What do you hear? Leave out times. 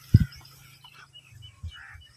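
Birds calling throughout in many short, repeated calls, with a few brief rustles of leaves and grass.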